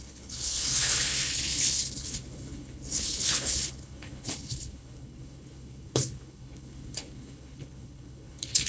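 Plastic sheeting crinkling and rustling as a biscuit-and-cream roll is pressed and shaped inside it, followed by a few faint sharp clicks, the loudest about two-thirds of the way through and another near the end.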